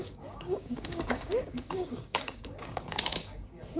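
Wooden stacking rings clacking against each other and the wooden peg as they are slid back onto the stacker, a run of light irregular knocks with the loudest cluster a little past three seconds in.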